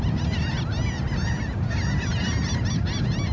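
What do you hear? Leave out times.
A flock of birds calling together in a dense, continuous chorus of short, overlapping honking calls, over a steady low rumble.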